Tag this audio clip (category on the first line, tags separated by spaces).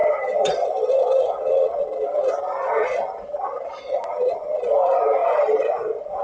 Soundscapes > Other
alien feedback ambient